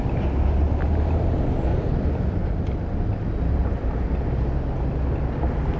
Favoriten, Wien, Austria - Pedestrian Crossovers
23 January 2017